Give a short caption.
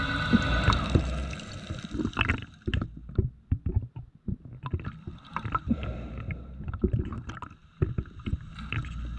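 Scuba diver breathing through a regulator underwater.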